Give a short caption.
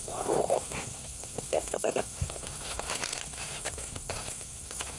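Leaf bundle rustling and crinkling as a cord is wound and pulled tight around it.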